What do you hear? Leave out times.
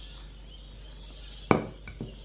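A spoon and china plates clinking and knocking against each other and the tabletop.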